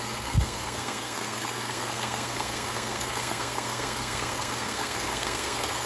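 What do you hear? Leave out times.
Turkey necks and chopped vegetables sizzling steadily in hot oil in a cast iron skillet as they sear.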